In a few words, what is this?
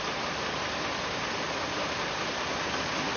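knife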